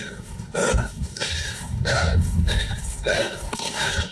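Quick, heavy breathing close to the microphone, about two breaths a second, with a sharp click near the end.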